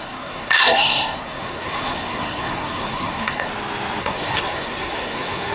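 Braising liquid simmering in a wok, a steady bubbling hiss with a few small pops. About a second in comes a single metallic clank with a short ring.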